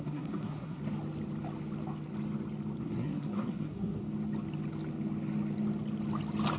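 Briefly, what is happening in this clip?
A steady low engine hum with small waves washing against shoreline rocks.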